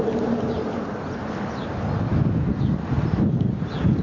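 Wind buffeting the camera microphone: a loud rumbling noise that grows stronger in gusts in the second half.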